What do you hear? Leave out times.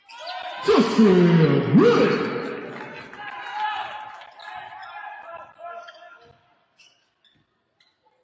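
Gym noise during a basketball game: short high sneaker squeaks and a ball bouncing on the hardwood under scattered voices.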